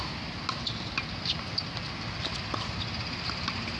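Tennis balls struck by rackets and bouncing on a hard court during a volley drill: a string of short, sharp pops at irregular intervals over a steady low background rumble.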